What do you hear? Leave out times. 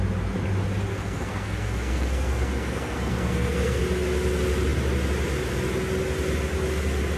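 Motorboat engine running steadily underway.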